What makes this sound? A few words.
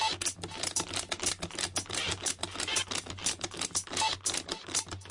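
flip clock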